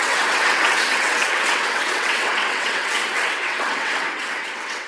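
Audience applauding: dense, steady clapping that begins to die away near the end.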